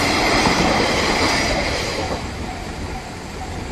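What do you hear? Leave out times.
Japanese level-crossing warning bell ringing steadily while a KiHa 40-series diesel railcar runs through the crossing.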